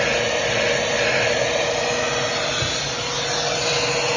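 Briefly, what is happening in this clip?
Handheld vacuum cleaner running steadily with its dusting-brush attachment, a constant motor whine over the rush of suction air.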